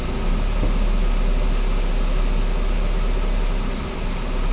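Steady low engine rumble and road noise of a semi truck, heard inside its cab.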